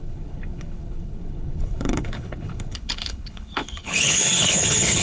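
Small metal parts clicking and clinking as an aluminium wheel hex is handled and offered up to an RC crawler's axle, with a couple of sharper knocks. About four seconds in, a louder, steady sound with a high hiss takes over.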